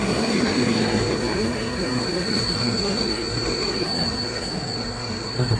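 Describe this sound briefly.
Intercity passenger train passing close by at speed.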